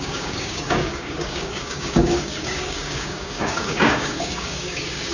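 Steady rushing noise like running water, with a few scattered knocks, the sharpest about two seconds in.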